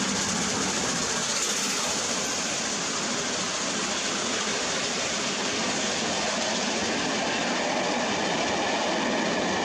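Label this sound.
steam train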